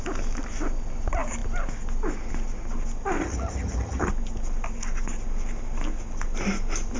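Three-week-old Cairn terrier puppies nursing: a string of small, high, falling whimpers and squeaks, with little clicking suckling noises between them.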